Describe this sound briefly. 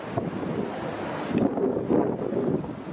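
Wind buffeting the microphone in uneven gusts, over the noise of road traffic.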